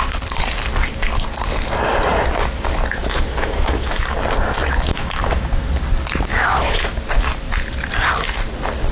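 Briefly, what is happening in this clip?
Close-miked wet chewing of a mouthful of soft luchi and butter chicken gravy, with frequent sharp lip-smacking clicks.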